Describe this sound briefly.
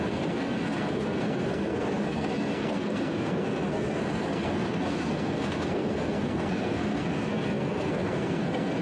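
Covered hopper cars of a Canadian National grain train rolling past close by, their steel wheels rumbling on the rails in a loud, steady, unbroken run.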